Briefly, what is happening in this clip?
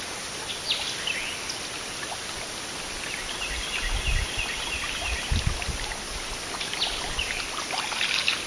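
Waterside outdoor ambience.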